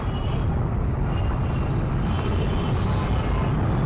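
Street traffic noise: a steady low rumble of vehicles on the road.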